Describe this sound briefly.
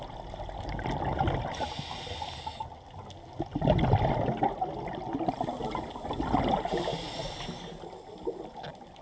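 Scuba diver breathing through a regulator underwater: a short hiss on each inhale.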